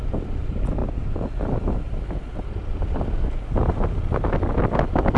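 Wind buffeting a microphone on a moving motorcycle, in irregular gusts over a steady low rumble from the ride.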